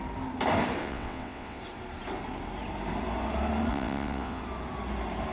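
Reach stacker handling a shipping container: one sharp, loud metal clank about half a second in, then the machine's engine rising and falling with a whine that climbs and drops over a couple of seconds.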